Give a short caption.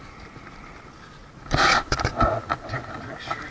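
Sharp knocks and scrapes on a plastic sit-on-top kayak as gear is handled aboard.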